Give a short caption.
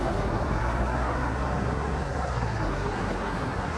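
Busy city street traffic: motor vehicles running and passing, with a steady low engine hum.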